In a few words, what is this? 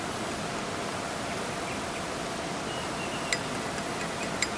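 spoon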